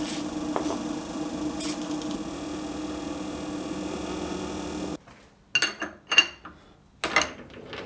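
Milling machine spindle running steadily as it cuts a metal cylinder for a six-barrel cluster, stopping suddenly about halfway through. Three sharp metallic clinks follow, with a few fainter ticks after them.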